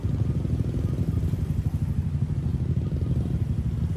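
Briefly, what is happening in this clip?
A large engine running steadily with a deep, even rumble.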